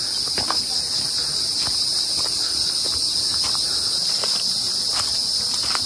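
Steady high-pitched insect chorus, with faint footsteps on a trail every half second to a second.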